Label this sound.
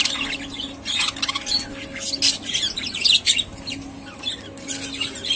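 budgerigar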